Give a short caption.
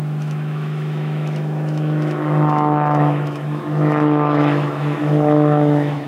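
Extra 300L aerobatic plane's six-cylinder Lycoming engine and propeller running at high power overhead, a steady drone.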